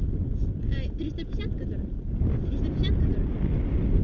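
Wind buffeting the camera microphone in a paraglider's airflow, a steady low rumble, with short bursts of a person's voice about a second in and again near three seconds.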